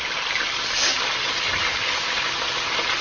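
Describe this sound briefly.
Beef roasts searing in hot olive oil in an enamelled Dutch oven, a steady sizzle.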